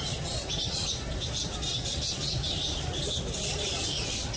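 A roosting colony of fruit bats squeaking and chattering: many rapid, overlapping high-pitched squeaks, over a low steady rumble.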